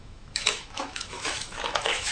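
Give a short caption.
Plastic snack wrapper crinkling as a small packet is handled and torn open.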